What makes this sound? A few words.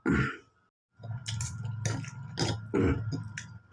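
cough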